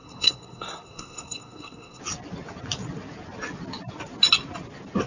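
Chewing a sticky palitaw rice cake with crunchy peanuts: faint, scattered small wet clicks and crunches, with a sharper double click about four and a half seconds in.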